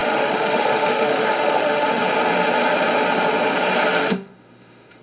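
Handheld butane torch flame hissing steadily as it heats the nail of a dab rig, then cut off abruptly with a click about three and a half seconds in.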